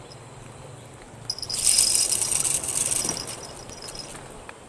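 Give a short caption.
Steady chirring of insects, with a faint rush of river water.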